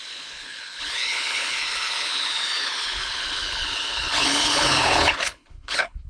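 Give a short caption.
Cordless DeWalt drill driving screws through a metal post-base bracket into a wooden 4x4 post.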